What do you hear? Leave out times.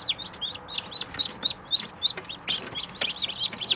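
Newly hatched domestic chicks peeping.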